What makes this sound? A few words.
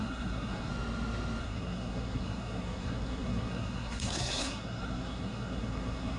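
welder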